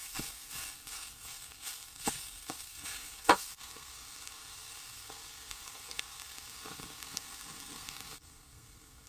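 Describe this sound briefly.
Ground meat sizzling in a hot titanium non-stick skillet over a small wood-burning stove.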